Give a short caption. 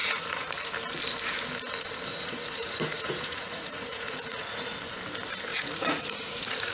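Potato pakora deep-frying in hot oil in a tiny steel pot, the oil bubbling steadily, with a few sharp clicks.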